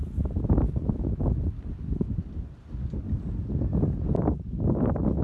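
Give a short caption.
Wind buffeting the microphone in the open air.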